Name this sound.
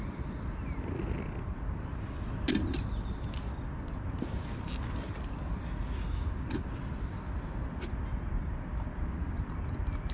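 kettle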